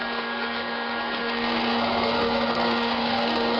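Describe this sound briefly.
Hot-air popcorn machine running: a steady motor hum over rushing air, with an occasional kernel popping.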